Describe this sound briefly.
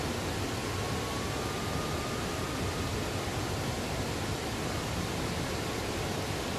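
Bou Sra waterfall in full muddy flood, its water rushing in a loud, steady roar with no let-up.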